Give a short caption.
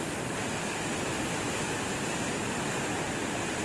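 Steady rushing noise of the Jhelum River in flood, its fast muddy water running high through a steep valley.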